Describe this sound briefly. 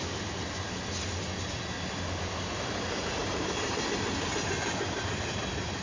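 CSX freight train of tank cars rolling past at track level, a steady rumble and clatter of steel wheels on the rails.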